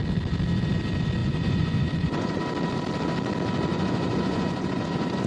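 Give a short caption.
Helicopter running in flight, heard from on board: a steady engine whine with several constant high tones over fast, dense rotor chop.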